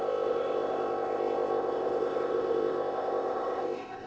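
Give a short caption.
Union Pacific freight train passing.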